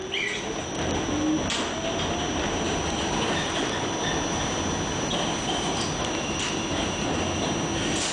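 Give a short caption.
Ride inside a Pullman Standard R46 subway car.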